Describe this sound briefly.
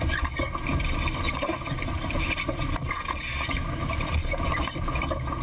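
Long-travel 2011 Chevrolet Silverado driving fast over a dirt track, heard from a camera mounted low beside the front wheel: a steady, loud rumble of wind and tyre-on-dirt road noise with the engine running underneath.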